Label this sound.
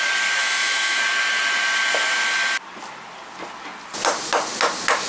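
hammer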